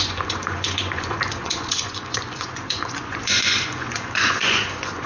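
Thick tomato-and-vegetable sauce simmering in a frying pan with small irregular pops, and scissors snipping a hot chili pepper into it. A few louder clicks come in the second half.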